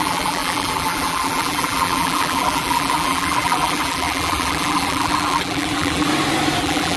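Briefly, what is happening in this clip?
Band sawmill blade cutting through teak with a steady, continuous sawing noise.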